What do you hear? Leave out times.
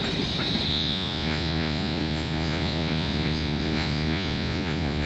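Freight cars of a passing CP freight train: steady rumble and clatter of steel wheels over the rails.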